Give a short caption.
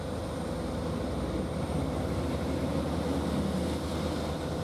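Diesel engine of a FAW JH6 tractor unit pulling a heavily loaded lowbed trailer, a steady low drone.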